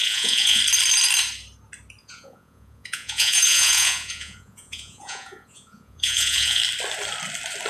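Bloody Longinus Beyblade top spun by hand three times on a hard tile floor, each time whirring and rattling as it skitters across the tiles for a second or two before it dies down. It wanders and won't stay in one place, as attack-type tops do.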